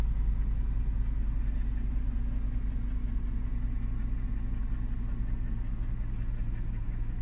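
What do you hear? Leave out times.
Scania truck's diesel engine idling steadily, heard from inside the cab as a constant low hum.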